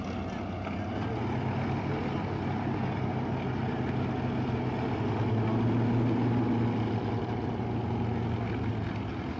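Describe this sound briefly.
Lockheed P-38 Lightning's twin Allison V-12 piston engines running at low taxiing power, a steady deep drone.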